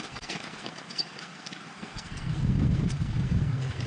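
Scattered light clicks and rustles as a dome tent is put up, its poles and fabric being handled. A louder low rumble comes in about two seconds in and lasts about a second and a half.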